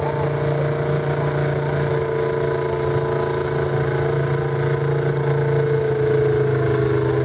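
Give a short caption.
Engine of a Chevrolet S-10 mud truck on paddle tires, held at high, steady revs under load as it churns through a mud pit. It grows gradually louder.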